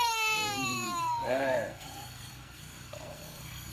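A toddler's long, loud, high-pitched squeal, held and slowly falling in pitch. It breaks off about one and a half seconds in with a short rising-and-falling vocal sound, and the rest is much quieter.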